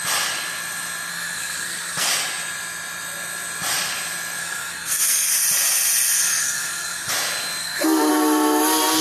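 Steam hisses from Baldwin No. 26 steam locomotive about halfway through. Near the end its Central Railroad of New Jersey three-chime steam whistle starts a long blast, several notes sounding together as a chord.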